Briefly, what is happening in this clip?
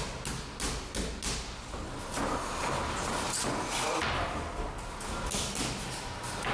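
Gloved punches and kicks landing on Thai pads and a focus mitt.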